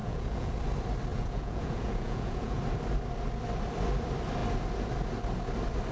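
Automatic car wash machinery, most likely the overhead dryer blowers, running with a steady rumble and hiss, heard from inside the car.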